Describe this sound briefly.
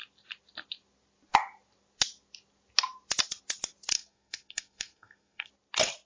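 Small plastic containers and caps handled with acrylic nails, clicking and snapping.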